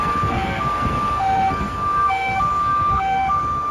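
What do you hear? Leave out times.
Emergency sirens of a fire rescue ambulance and its police escort approaching. First a pulsing steady tone with a fast yelp.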